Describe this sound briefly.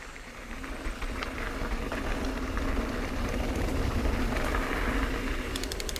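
Mountain bike rolling fast down a dirt singletrack: tyre rumble, rattling of the bike over roots and rocks, and wind rushing over the helmet or handlebar microphone, which grows louder as the bike picks up speed.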